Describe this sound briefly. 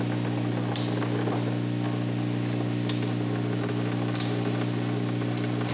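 Steady low electrical hum.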